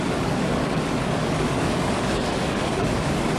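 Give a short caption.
Steady in-flight cabin noise of a Boeing 747-400, an even rush of airflow and engine noise heard inside the cabin.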